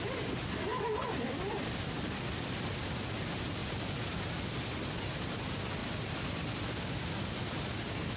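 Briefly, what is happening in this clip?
Steady, even hiss of room and recording noise.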